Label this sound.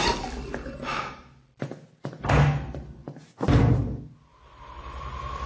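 tap water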